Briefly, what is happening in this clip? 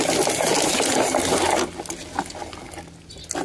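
Plastic toy trucks rolling past over gravel and dirt, their wheels crunching and the plastic bodies rattling, one truck after another with short lulls between passes.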